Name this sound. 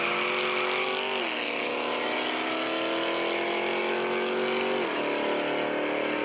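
race car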